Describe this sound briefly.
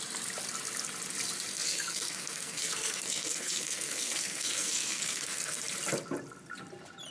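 Kitchen mixer tap turned on and water running steadily into a stainless steel sink.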